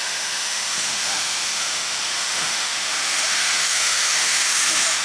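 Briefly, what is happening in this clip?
Steady hiss of steam from NCB No. 49, a six-coupled saddle-tank steam locomotive, with steam blowing out low at its cylinders as it moves slowly.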